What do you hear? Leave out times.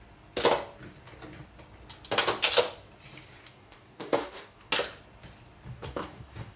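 Cored green bell peppers being set down one after another on a parchment-lined metal baking sheet: irregular light taps and paper rustling.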